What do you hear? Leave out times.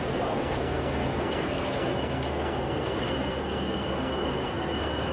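Diesel locomotive running with a loud, steady low engine rumble.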